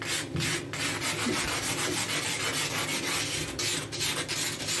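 A pumice scouring stone scraping back and forth over a bathtub's surface in quick, rasping strokes, scrubbing off a dark water stain.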